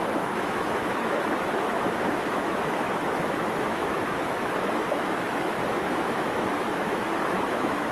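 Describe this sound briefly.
Mountain stream water cascading over rocks: a steady, even rush.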